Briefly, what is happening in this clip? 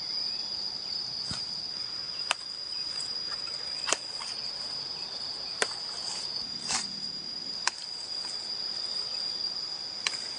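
Steady high-pitched drone of insects.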